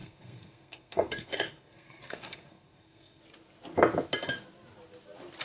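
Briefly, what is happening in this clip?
Hands handling food in a parchment-lined glass baking dish as tomato slices are pressed into whole sea bass. Scattered light clinks and paper crinkles come in small clusters with quiet gaps between them.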